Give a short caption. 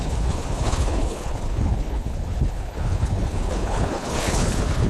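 Wind buffeting the camera microphone over waves splashing against the rocks of a jetty.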